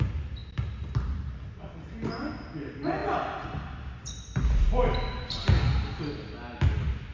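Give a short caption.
Basketball bouncing and being dribbled on a hardwood gym floor, an irregular run of sharp thuds that echo in a large hall, with players' voices in between.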